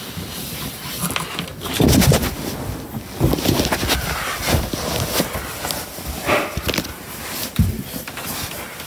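A heavy thump about one and a half seconds in, followed by rustling and scattered light knocks of people moving about in a small room.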